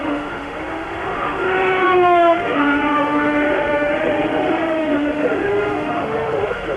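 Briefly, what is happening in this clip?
1976 Formula One cars racing past at full speed, one after another.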